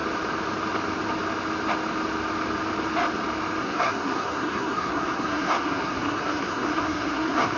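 Electric food processor motor running steadily with a constant hum, blending eggs while cooking oil is trickled in to emulsify them into mayonnaise. A few short, faint clicks come through at irregular moments.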